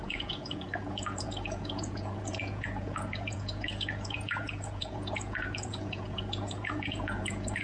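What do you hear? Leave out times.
Water dripping and bubbling.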